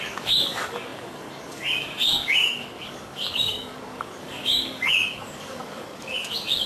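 Birds chirping: short high calls with quick pitch sweeps, repeated every second or so.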